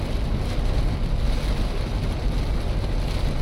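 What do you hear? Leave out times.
Steady rushing road and wind noise of a car on the move, heaviest in the low rumble.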